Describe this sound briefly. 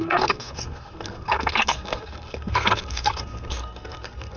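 Scattered clicks, taps and light scrapes of a circuit board and its potentiometers being worked by hand into a small metal effects-pedal enclosure, the board knocking against the box as it is fitted.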